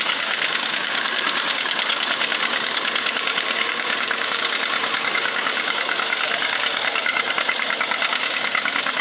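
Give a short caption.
John Deere pulling tractor's engine working hard under full load as it drags a weight-transfer sled. It runs steadily with a fast, even pulsing beat.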